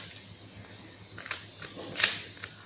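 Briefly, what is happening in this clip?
3x3 Rubik's cube being turned by hand: its plastic layers click and clack in quick, irregular runs.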